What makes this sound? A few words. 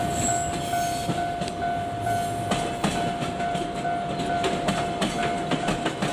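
level crossing bell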